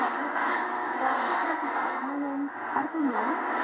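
Shortwave AM broadcast received on an ATS-20+ receiver: a voice speaking, narrow-band and muffled, over a steady hiss of static.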